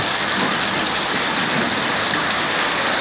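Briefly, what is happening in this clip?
Steady hissing background noise of an outdoor street market, with no clear single source.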